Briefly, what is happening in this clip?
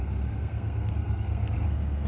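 Steady low rumble of a running engine, like a vehicle idling.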